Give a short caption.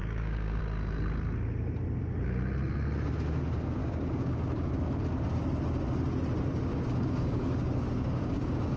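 CLAAS Mercator 50 combine harvester running at work harvesting wheat, its engine and threshing machinery making a loud, steady mechanical din heard from the open operator's platform.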